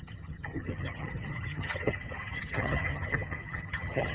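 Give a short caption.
Wind buffeting the microphone over choppy lake water, with small splashes and lapping throughout.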